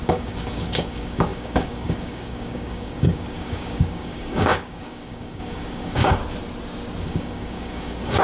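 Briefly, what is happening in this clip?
Kitchen knife cutting baking potatoes into wedges.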